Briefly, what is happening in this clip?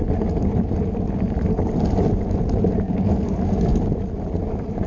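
Steady wind rush on the microphone mixed with the rumble and rattle of a mountain bike ridden fast over a rough dirt trail, heard from on the bike.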